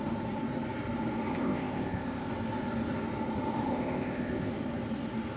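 Steady drone of the burner under a huge wok of frying hotpot chili oil, with faint scrapes of a long ladle stirring the oil.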